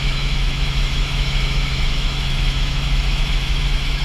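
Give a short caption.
Small helicopter in cruise flight heard from inside the cabin: a steady drone of engine and rotor with a low hum.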